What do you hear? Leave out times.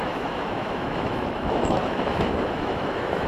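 Steady rush of wind noise on the microphone of a camera carried by a paraglider pilot in flight, from the airflow past the rig.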